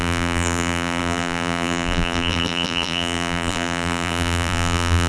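A car driving slowly, with a low rumble of road and wind noise and a faint steady hum. About one and a half seconds in, a bird sings a quick run of about eight short, high chirps lasting about a second.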